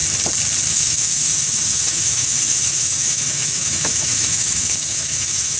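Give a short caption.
Fatty pork slices sizzling steadily in a frying pan, a constant high hiss as the fat renders out, with scattered small pops and crackles of spitting fat.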